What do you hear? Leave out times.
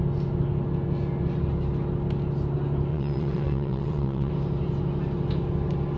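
Tour bus engine idling, heard from on board: a steady hum with a few held tones that does not change.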